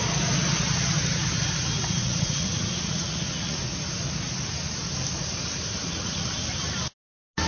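Steady outdoor background noise, an even rushing hiss over a low hum, that cuts to silence for about half a second at an edit about six and a half seconds in and then resumes.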